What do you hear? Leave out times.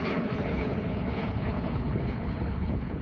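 Large military jet aircraft passing, its turbofan engines building to a loud rumble with a high whine that slowly falls in pitch.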